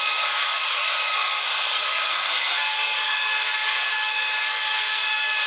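Electric hand mixer running, its beaters whisking egg whites in a glass bowl as they begin to froth. The motor's steady whine changes pitch about two and a half seconds in.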